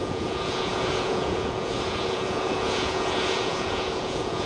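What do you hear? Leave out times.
Airbus A320neo's Pratt & Whitney PW1100G geared turbofan engines running at taxi power, a steady hum with a whine that holds on one pitch.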